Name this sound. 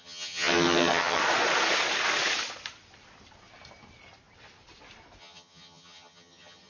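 water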